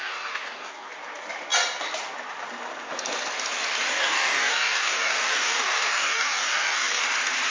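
Model train rolling along the layout's track: an even rattling hiss of wheels on rails that gets louder about two and a half seconds in as it runs close by through the station points, with one sharp click near one and a half seconds in.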